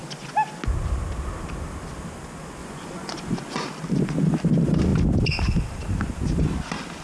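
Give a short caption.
Tennis ball struck by rackets on a hard court.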